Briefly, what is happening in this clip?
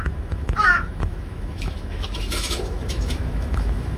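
Crow cawing, two loud harsh calls falling in pitch in quick succession.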